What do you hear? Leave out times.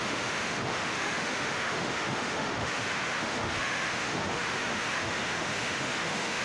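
Wind rushing over the microphone of a moving motorcycle, a loud steady noise that buries any engine note.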